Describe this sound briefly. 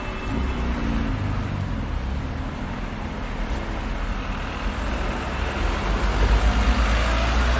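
Steady city street traffic.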